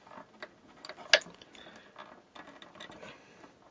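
Small plastic split bushings being pressed into a speaker's plastic case around its cable: a faint click at the start and a sharper click just over a second in, otherwise near silence.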